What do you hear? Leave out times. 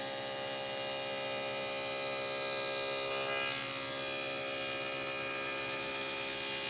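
Table saw spinning a dado stack, running steadily as plywood panels are fed through to cut rabbets along their edges.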